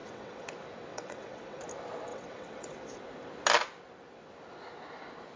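Fingers handling a small circuit-board audio module and its micro SD card: a few faint clicks, then one sharp click about three and a half seconds in.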